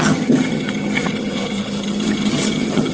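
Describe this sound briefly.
Aura bass shakers fixed under plywood and pressboard seating, driven by a sine generator, making a steady hum with several overtones as the seat vibrates. Over it come a few wooden knocks and creaks as someone sits down and shifts on the boards.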